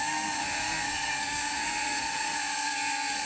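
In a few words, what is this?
drone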